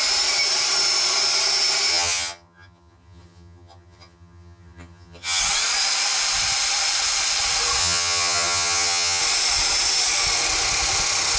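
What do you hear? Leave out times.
Makita DPB184 brushless cordless band saw running and cutting through a rusty metal pipe: a steady, high-pitched hissing whine of the blade in the metal.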